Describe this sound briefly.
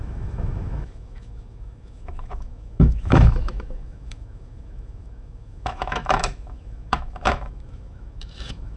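Metal parts of a tractor's gear-type hydraulic pump being handled and set down on a workbench.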